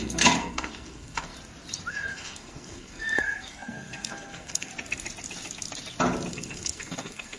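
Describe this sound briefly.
Scattered shoe scuffs and light footsteps on packed dirt, with a few louder knocks and several faint short high chirps.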